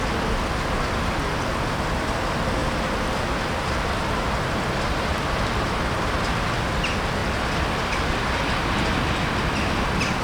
Andrzeja Kmicica, Wrocław, Poland - Thunderstorm Over Wroclaw
Thunderstorm Recorded over Wroclaw; recorded using Zoom H3-VR sitting on a window sill, hastily put there before the storm left! A good hour or so of recording, sadly clipped in places due to the volume of the storm. Distant sound of kestrels, and city ambience.